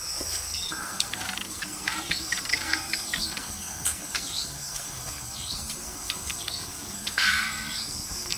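A bird giving a short falling chirp over and over, roughly once a second, over a steady high-pitched insect drone, with scattered light clicks and knocks.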